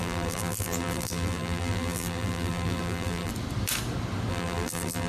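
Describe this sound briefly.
Scattered small metallic clicks and ticks of a steel pick being worked in a Master Lock TSA combination luggage lock without a tension tool.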